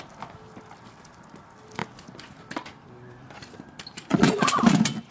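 Scattered light clicks and clacks of small wheels on concrete, then a loud burst of voice and a child's voice near the end.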